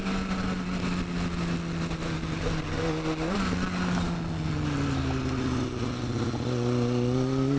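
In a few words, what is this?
dirt bike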